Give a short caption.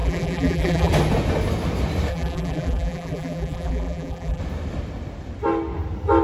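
A train rolling past.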